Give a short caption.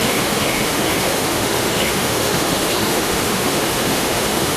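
Waterfall, a steady, even rush of falling water, with a few faint bird chirps above it.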